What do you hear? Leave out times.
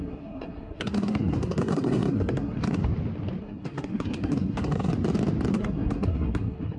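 Aerial fireworks display.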